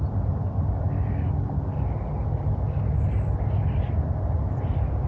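Outdoor background noise: a steady low rumble, with a few faint short higher calls now and then.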